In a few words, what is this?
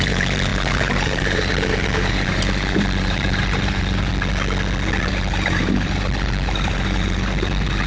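tractor engine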